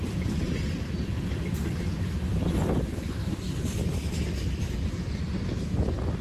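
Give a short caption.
Freight cars of a manifest train rolling past close by: a steady rumble of steel wheels on the rails, with a sharp clack over the rail joints now and then.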